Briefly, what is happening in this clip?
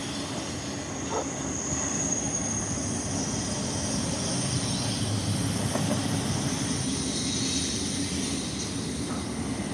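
Double-stack intermodal container train rolling past close by: a steady rumble and rattle of steel wheels on rail, with thin, high wheel squeals coming and going.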